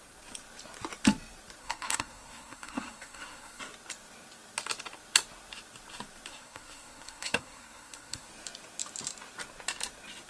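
Small screwdriver and screws clicking and tapping against a graphics card's metal backplate while the screws are being started, with scattered light clicks and sharper taps about 1, 5 and 7 seconds in and near the end. The screws are not catching because the block sits slightly misaligned.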